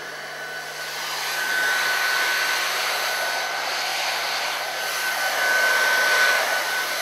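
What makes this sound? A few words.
heat gun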